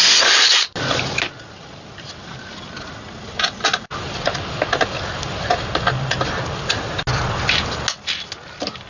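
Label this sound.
drill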